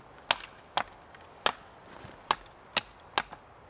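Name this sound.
wood chopping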